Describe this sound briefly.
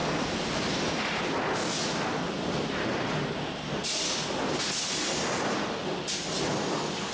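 Automatic 12-foot lumber stacker running: a steady machinery din with repeated clattering knocks as boards and stickers are laid onto the stack.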